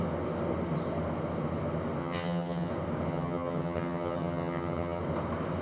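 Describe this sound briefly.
Steady low mechanical hum of a kitchen appliance motor running.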